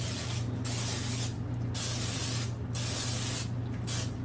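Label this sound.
aerosol spray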